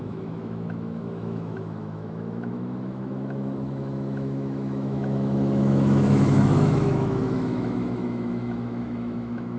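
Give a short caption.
A vehicle engine accelerating.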